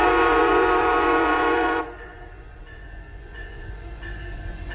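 Horn of an Amtrak Midwest Siemens Charger passenger locomotive sounding one loud blast of about two seconds that starts and cuts off suddenly. A bell rings at a steady pace behind it, about once every 0.7 s, over a low train rumble.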